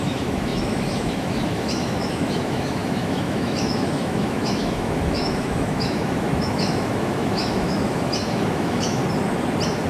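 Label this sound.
bird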